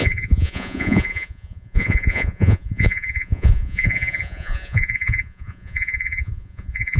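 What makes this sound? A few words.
car chime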